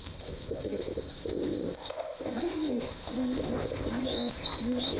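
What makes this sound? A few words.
pigeon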